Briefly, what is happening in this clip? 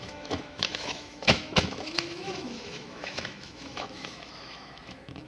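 A sheet of paper being folded and creased by hand on a tabletop: rustling, crinkling and light taps.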